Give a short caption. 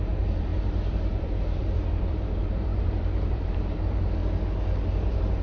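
A steady low mechanical hum.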